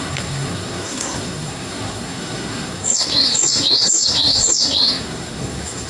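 A small songbird whistling loudly: a phrase of five or six repeated high notes, each sliding down and then back up, a little after two and a half seconds in, with two faint chirps before it.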